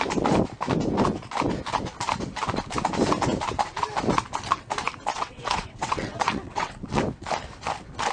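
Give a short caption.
Hoofbeats of a ridden horse on the move: a quick, uneven run of hoof strikes with no break.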